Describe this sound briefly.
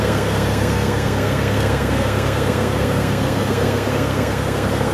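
Farm tractor's diesel engine running steadily under load as it pulls a tiller through a flooded, muddy rice field.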